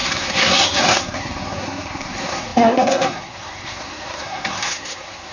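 A small engine running steadily, fading away over the first couple of seconds, with a brief loud pitched sound about three seconds in.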